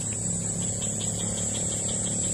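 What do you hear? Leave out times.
Steady background drone: a constant low hum under an unbroken high-pitched insect buzz, with a few faint wavering calls in the distance.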